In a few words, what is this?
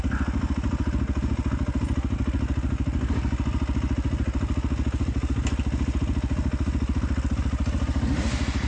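motorcycle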